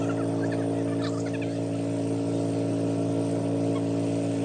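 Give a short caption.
A motor vehicle engine running steadily at an unchanging idle.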